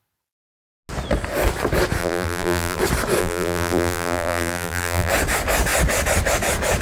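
Long-handled deck brush scrubbing a sailboat's deck, a quick run of scraping bristle strokes that starts about half a second in.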